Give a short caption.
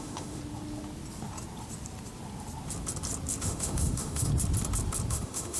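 Hand work on a vehicle's rear axle while a wheel speed sensor is fitted: light scraping and handling noise.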